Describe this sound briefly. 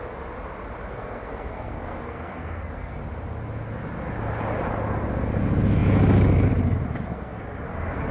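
Road traffic passing along a street: motor vehicles, among them a city bus, drive by with a steady low engine and tyre sound.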